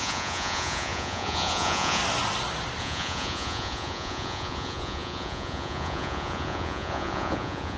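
Steady city street traffic noise: a low rumble with a hiss over it, swelling slightly about one and a half seconds in.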